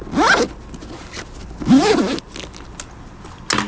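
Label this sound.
zipper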